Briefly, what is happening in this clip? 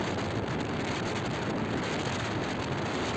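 Loud, steady wind buffeting the microphone while moving at speed along a road, mixed with vehicle travel noise.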